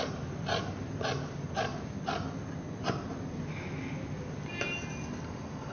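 Tailoring scissors cutting through doubled blouse fabric, a snip about every half second. The snipping pauses about halfway, then a few more snips come near the end.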